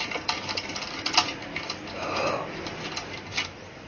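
Small clicks and ticks of a hand screwing the blade-retaining nut onto the shaft of an electric stand fan, turning it to the left to tighten it, with one louder click about one and a half seconds in and a short rustle just after.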